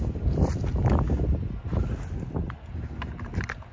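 Footsteps shuffling across grass and mulch with a low rumble of wind or handling noise, dying down toward the end, and a few light clicks.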